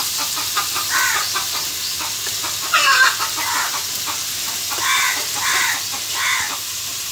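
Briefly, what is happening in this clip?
Chickens clucking.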